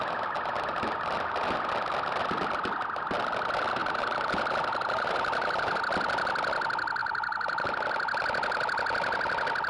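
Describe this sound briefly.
Police car sirens running loud and continuously in a fast warbling yelp.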